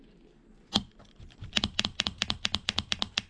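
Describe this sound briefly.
A utility knife blade cutting through stiff clear plastic clamshell packaging.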